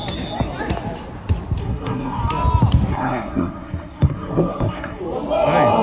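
Football being kicked on a grass pitch: several sharp thuds, the loudest about two and a half seconds in, with players shouting to each other between kicks and a burst of calls near the end.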